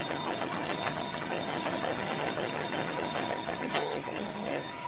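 Flashforge Dreamer 3D printer at work: its stepper motors whine in short tones that keep changing pitch as the print head moves, over a steady hum.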